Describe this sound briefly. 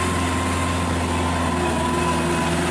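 Kubota L4740 compact tractor's diesel engine running steadily as the tractor drives around the field, its sound dipping briefly a few times.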